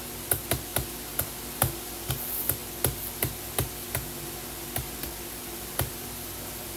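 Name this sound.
tapping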